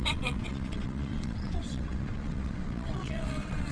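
Steady low rumble of road and engine noise inside a moving car's cabin, with a few short bits of voice over it, near the start and again about three seconds in.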